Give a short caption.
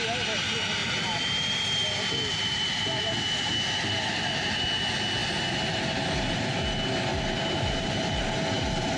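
Cirrus Vision Jet's single Williams FJ33 turbofan running as the jet taxis: a loud, steady high whine over a broad rush of jet noise.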